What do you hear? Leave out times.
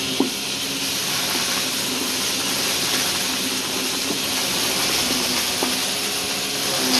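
Shark Navigator vacuum cleaner running with its brushroll spinning.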